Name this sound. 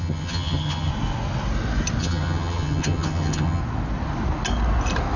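metal tools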